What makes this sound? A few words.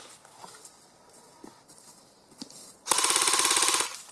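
airsoft gun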